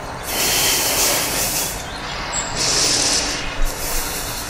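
A woman breathing audibly in slow, airy breaths, each lasting a little over a second, with the second breath louder.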